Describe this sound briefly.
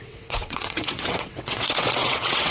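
Plastic cookie packaging crinkling and rustling as it is handled.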